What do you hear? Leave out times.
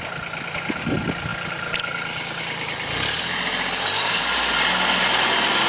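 Compact tractor engines running steadily under load while ploughing soil.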